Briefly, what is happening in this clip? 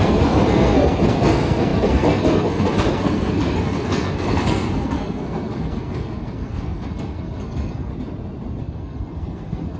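PATH PA5 subway train pulling out of the station and running past.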